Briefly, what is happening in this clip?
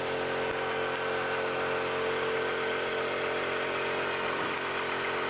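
1998 Pontiac Sunfire's 2.2-litre four-cylinder engine running steadily at idle.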